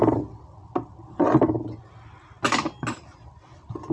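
Kitchen handling sounds: a few sharp knocks and clatters of metal bakeware, mixed with short pitched scraping sounds.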